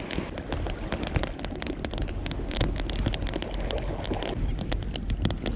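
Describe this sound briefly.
Wood campfire crackling, with many irregular sharp pops and snaps over a soft hiss.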